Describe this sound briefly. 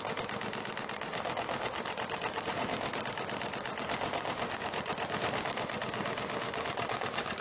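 Richpeace CNC sewing machine stitching through leather: a rapid, even needle clatter over a steady hum.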